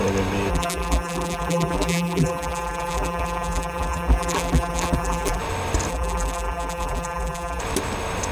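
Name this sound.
clicks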